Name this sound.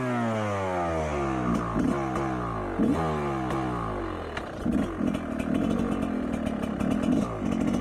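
motorcycle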